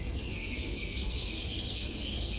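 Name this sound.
birds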